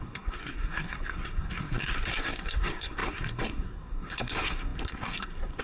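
River pebbles clicking and clattering against one another as a hand rummages through loose gravel, a quick irregular run of small stone-on-stone ticks that grows busier from about one and a half seconds in.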